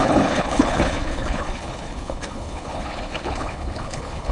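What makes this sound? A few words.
dog splashing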